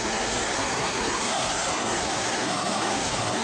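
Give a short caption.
Surf breaking on a sandy beach with wind rumbling on the microphone: a dense, steady rush.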